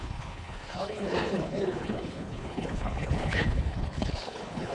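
Wind rumbling on the microphone, with sea water washing against jetty rocks underneath.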